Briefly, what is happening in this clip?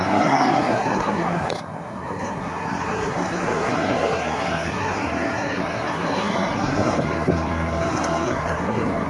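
Steady outdoor rushing noise with no clear source.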